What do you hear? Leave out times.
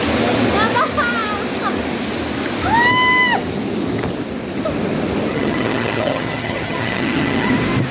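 Steady rush and splash of water in a water-park lazy river, with a water curtain pouring down from a footbridge.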